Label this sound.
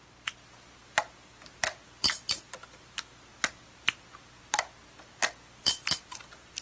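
tapped objects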